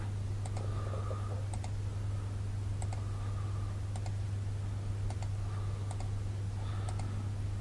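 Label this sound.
mouse click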